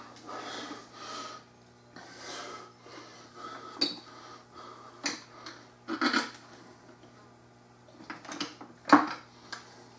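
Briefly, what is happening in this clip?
Plastic and metal parts of an electric pressure washer being handled during assembly: the unit is tipped over and a wheel fitted, with several sharp knocks and clatter.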